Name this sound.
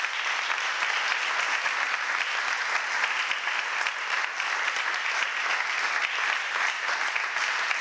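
applause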